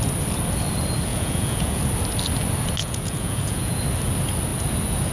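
Steady outdoor ambience of droning insects over a low rumble of wind on the microphone, with a few faint chirps. About halfway through, a single sharp click as a folding knife's blade cuts through a plastic strip.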